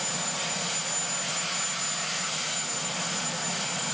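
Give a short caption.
Marine One, a Sikorsky VH-3D Sea King helicopter, running on the ground with its turbine engines turning: a loud, steady rushing noise with a thin high whine.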